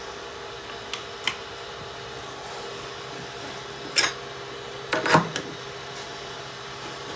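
Light clicks and taps of a hand handling the 3D printer and its printed accessories: two faint ticks about half a second in, a sharper click about three and a half seconds in, and a short cluster of taps just after five seconds, over a faint steady hum.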